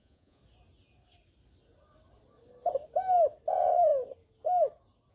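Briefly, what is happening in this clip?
Spotted dove cooing.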